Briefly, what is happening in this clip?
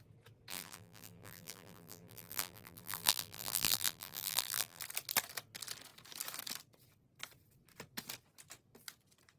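Crinkling and tearing of a sealed plastic album pouch being peeled open by hand, mixed with small clicks and clacks of a plastic CD jewel case. The rustling comes in irregular spurts.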